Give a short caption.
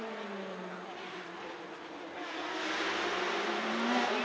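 High-revving hillclimb racing prototype engines at full throttle.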